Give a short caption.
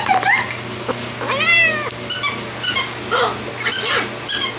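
Young tabby cat meowing several times, each call rising and falling in pitch.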